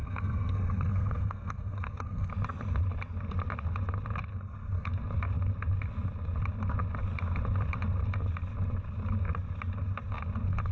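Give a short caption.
Mountain bike ridden over a rough dirt trail, heard through a camera mounted on its handlebar: a steady low rumble and wind noise on the microphone, with constant rattling and small knocks from the bumps.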